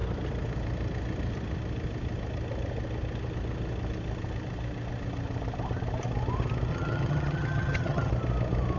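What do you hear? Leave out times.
An emergency vehicle's siren wailing, slowly rising and falling, over a steady low engine drone.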